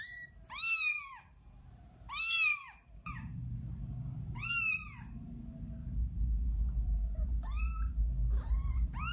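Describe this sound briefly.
Young kittens mewing: about a dozen short, high-pitched calls, each rising and falling in pitch, coming in quick runs.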